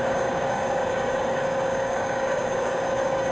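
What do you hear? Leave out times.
Cyclematic S24B 2 hp geared-head drill press running with its power downfeed engaged: a steady hum with a constant mid-pitched whine from the gear head.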